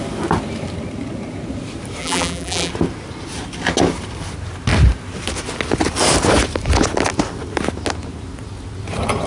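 Irregular rustles, scrapes and clicks of hands handling the camera and the mower wheel, with a few sharp knocks clustered in the middle seconds.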